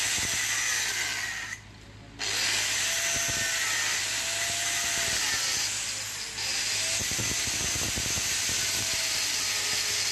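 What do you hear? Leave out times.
Angle grinder grinding a steel pipe.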